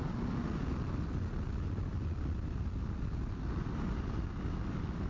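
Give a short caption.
Yamaha FZ-09's three-cylinder engine running while the bike is ridden, under a steady rush of riding wind over the microphone.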